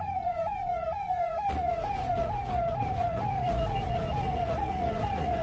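A siren wailing in a fast repeating pattern, each wail falling in pitch and snapping back up, about two a second. Under it run low steady tones and a regular beat.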